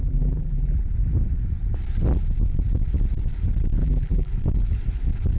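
Wind buffeting the microphone on a moving boat: a loud, rough low rumble with irregular thumps. A higher hiss joins about one and a half seconds in.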